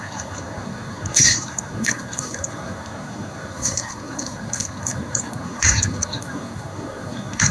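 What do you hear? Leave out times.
Close-up eating of spaghetti: quiet chewing and squishing of the noodles, broken by a few short sharp clicks.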